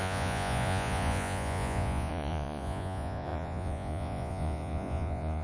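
Floodwater rushing steadily down an unclogged street storm drain, mixed with wind rumbling on the microphone.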